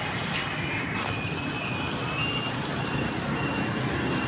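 Strong storm wind rushing over the phone's microphone, a steady noise with a short tap about a second in.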